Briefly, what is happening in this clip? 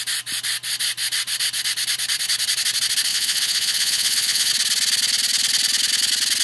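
Stuart 10V single-cylinder model steam engine running, its exhaust beating in quick, even puffs.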